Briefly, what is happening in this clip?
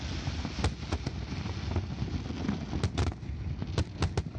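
Large fireworks display going off.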